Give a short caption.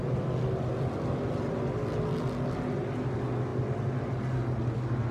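A pack of hobby stock race cars' engines running hard around a dirt oval: a loud, continuous engine drone whose pitch rises and falls as cars come off the turns and back onto the throttle.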